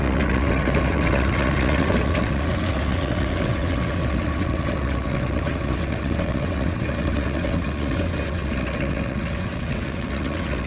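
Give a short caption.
Ford 4600 tractor's three-cylinder engine running steadily as it pulls a flail mower across grass, gradually growing fainter as the tractor moves away.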